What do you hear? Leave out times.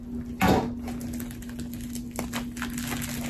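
Bubble wrap being unwrapped by hand: faint crinkling and crackling of plastic.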